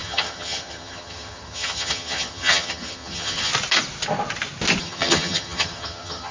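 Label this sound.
handling noise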